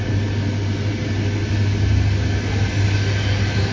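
Steady low hum with a hiss inside an ÖBB Nightjet couchette coach, the carriage's onboard equipment running. A faint steady whine sits over the hum.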